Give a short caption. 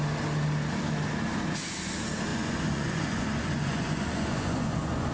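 Diesel engine of a Class 43 InterCity 125 power car running steadily at the platform.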